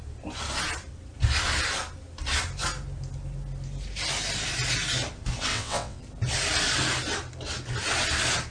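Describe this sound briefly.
Rubber grout float scraping back and forth across ceramic wall tile, working grout into the joints in irregular strokes, with a few sharp knocks of the float against the wall.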